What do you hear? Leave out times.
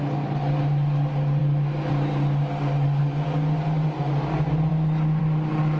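Steady mechanical hum of an engine running, holding a low even pitch.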